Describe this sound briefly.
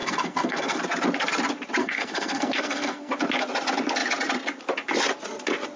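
Handsaw cutting through a thick rubber stable mat on a wooden workbench, with repeated rasping strokes as the warped interlocking edge is trimmed off so the mats can butt together.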